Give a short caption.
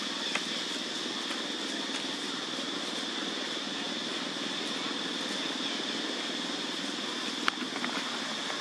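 Steady outdoor ambience: a constant high-pitched drone over an even low rumble.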